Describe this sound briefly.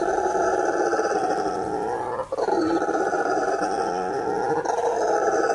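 Brown howler monkey giving its loud territorial howl, a continuous deep roar broken by three brief breaks.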